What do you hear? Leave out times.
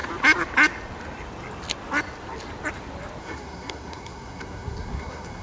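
Mallards quacking: a single quack.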